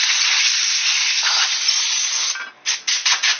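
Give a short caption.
Compressed-air blow gun blasting out the nooks and crannies of an aluminium engine case: a string of short hissing bursts.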